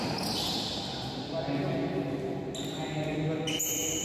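Indoor badminton play in a large echoing hall: shoes squeaking on the court floor, a sharp hit near the end, and voices in the hall from midway on.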